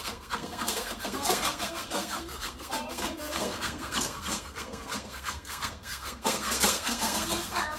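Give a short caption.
Rough scraping and rubbing, many short strokes in close, irregular succession.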